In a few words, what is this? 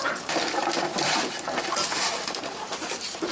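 food mixing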